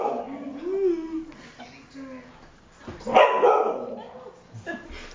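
A dog barking and vocalizing in play. The barks are loudest right at the start and again about three seconds in, with wavering, whine-like sounds between them.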